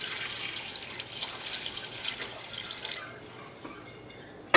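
Water poured into a stainless steel pan of vegetables and spice masala, splashing for about three seconds to add the cooking water for a sambar. Just before the end, a loud ringing metallic clink.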